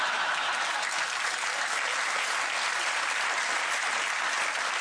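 Audience applauding: dense, even clapping that starts abruptly and holds steady.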